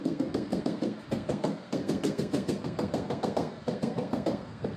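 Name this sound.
hammer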